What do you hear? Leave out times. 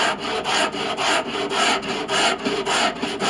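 A flat wooden block faced with heavy-duty sandpaper is pushed back and forth by hand over a new piano pinblock.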